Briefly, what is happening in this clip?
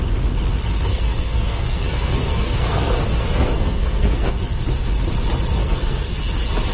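Steady low rumble of wind buffeting the microphone as a gravel bike rides along a dirt trail, with the tyres rolling and rattling over the packed dirt.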